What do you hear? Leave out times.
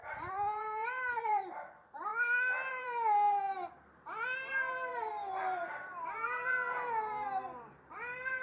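Domestic cat yowling, an angry caterwaul of a cat ready to fight. It gives a long run of drawn-out calls that rise and fall in pitch, one after another with short gaps.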